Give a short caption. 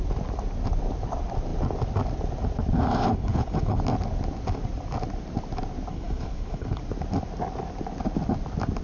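Irregular knocks and bumps picked up by a camera held underwater in the river.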